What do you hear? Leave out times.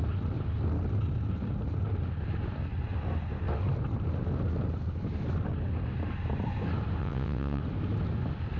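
Airflow over the glider-mounted camera's microphone during hang glider flight: a loud, steady wind rush, heaviest in the low end.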